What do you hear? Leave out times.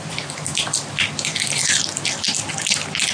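A Pomeranian chewing a bite of dog-safe black-bean-sauce food, heard close up. A few single clicks come first.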